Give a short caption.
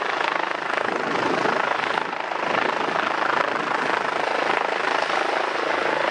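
Rescue helicopter taking off and climbing away: loud, steady rotor and turbine noise.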